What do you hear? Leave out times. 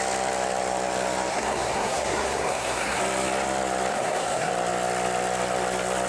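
Two-stroke chainsaw engine driving a homemade rail cart along the track, running steadily under load with its pitch wavering slightly up and down.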